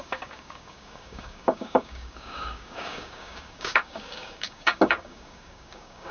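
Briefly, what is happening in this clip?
Irregular sharp clicks and light knocks of a clear perspex router base plate and its screws being handled and worked with a hand screwdriver.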